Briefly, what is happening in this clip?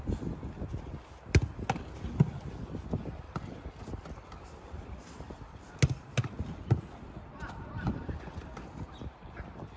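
Footballs being kicked and caught in goalkeeper training: scattered sharp thuds of boot on ball and ball into gloves, about eight in all in three clusters, over outdoor background noise and voices.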